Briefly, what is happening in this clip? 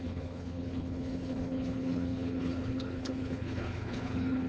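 A motor engine running steadily at one pitch, slowly getting louder.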